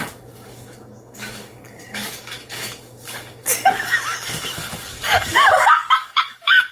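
A sudden sharp sound about three and a half seconds in, then a person laughing in quick bursts.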